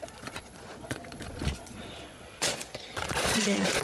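Cellophane-wrapped cardboard cosmetic boxes being handled and shifted on a table: faint scattered clicks, then a rustling crinkle of plastic wrap starting about two-thirds of the way in. A short hummed vocal sound comes near the end.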